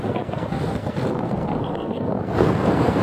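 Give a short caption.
Wind rushing over the microphone together with the engine and road noise of a Bajaj Pulsar 220 single-cylinder motorcycle riding at speed.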